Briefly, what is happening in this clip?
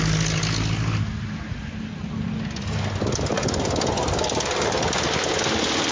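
Vintage racing cars passing one after another on a circuit.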